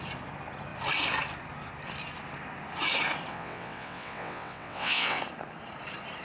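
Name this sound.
scythe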